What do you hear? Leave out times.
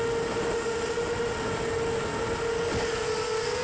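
Racing quadcopter's brushless motors (Cobra 2204 2300Kv on 5-inch bullnose props) whining at high speed, heard from on board.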